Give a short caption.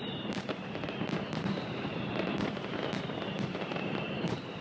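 Fireworks display: aerial shells bursting in a rapid, continuous series of sharp bangs.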